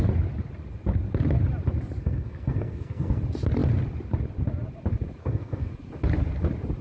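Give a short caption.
Aerial firework shells bursting in an irregular run of loud bangs.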